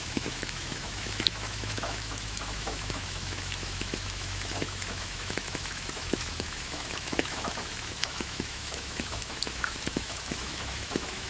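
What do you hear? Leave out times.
Steady rain falling.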